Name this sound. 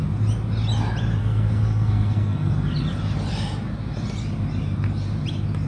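crow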